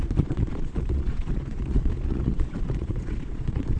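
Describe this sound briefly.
Steady light rain (drizzle) pattering, heard as a dense, even crackle that is heaviest in the low end.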